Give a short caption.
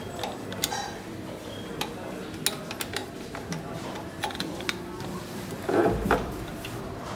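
Scattered light metal clicks and taps from hand work on the cylinder head of a Renault K9K 1.5 L diesel engine, fitting the compression tester to the next cylinder.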